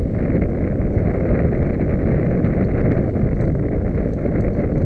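Loud wind buffeting on the microphone: a dense, even low rumble with no clear engine note.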